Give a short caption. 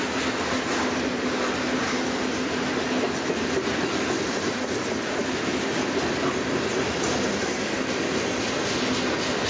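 Freight cars rolling past close by, a steady, loud rumble of steel wheels on the rails that carries on without a break.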